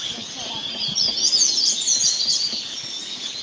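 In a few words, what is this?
bird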